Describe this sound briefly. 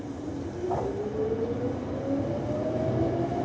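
Chichibu Railway electric commuter train pulling away, its traction motors whining in a tone that rises steadily in pitch as it accelerates, over the rumble of the wheels on the rails.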